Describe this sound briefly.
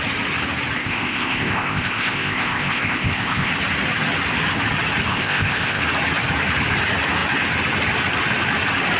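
Fountain jets spraying and splashing into the water below, a steady rush of water, with a faint steady hum underneath.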